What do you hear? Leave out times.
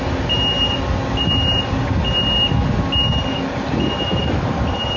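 Claas Lexion combine harvester manoeuvring in reverse: its engine running with a steady hum while its reversing alarm beeps steadily and repeatedly.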